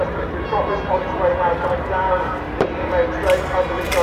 Castle Donington, UK - British Motorcycle Grand Prix 2003 ... moto grand prix ...
Race ... part two ... Starkeys ... Donington Park ... 990cc four strokes and 500cc two strokes ... race plus associated noise ... air horns ... planes flying into East Midlands airport ...
Derby, UK, 13 July 2003, 14:30